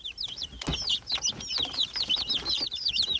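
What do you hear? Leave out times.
A brood of 15-day-old Rhode Island Red chicks peeping.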